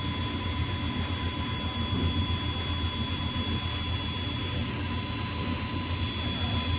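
Fish feed extruder production line running: a steady machine drone with a low hum and constant high-pitched whining tones.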